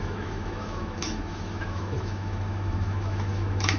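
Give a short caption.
Handling sounds from a plastic-gloved hand smoothing cream onto a cake on a metal turntable.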